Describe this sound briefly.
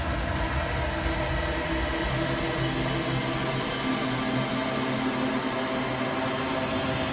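A steady, dense drone of many sustained tones over a low rumble, holding an even level throughout.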